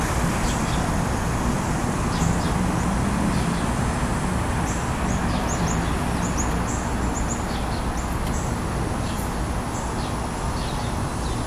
Electric Cicadas, Alexandria, Louisiana, USA - Electric Cicadas
Okay, not really electric but listen... Dogs barking, squirrel chatter, bugs, traffic, birds.
Tascam DR100 MK2